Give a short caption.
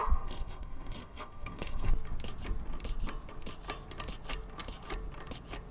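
Socket ratchet clicking in quick runs as the valve cover bolts of a Can-Am Ryker engine are tightened down toward their 80 inch-pound torque spec.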